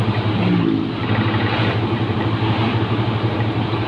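Truck engine running steadily while cruising, heard from inside the cab as a steady low drone over road noise.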